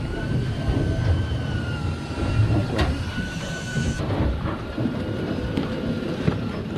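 Electric fishing winch whining as it hauls line, the pitch wavering a little, over the steady low rumble of the boat's Detroit 60 Series diesel engine. The whine stops about halfway through, leaving the engine rumble.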